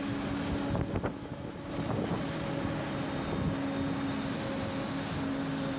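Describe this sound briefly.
Claas Jaguar 950 forage harvester chopping maize, its engine and chopping gear running steadily under load.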